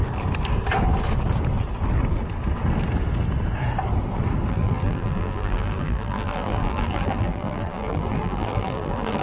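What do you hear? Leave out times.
Mountain bike ridden over a rough trail.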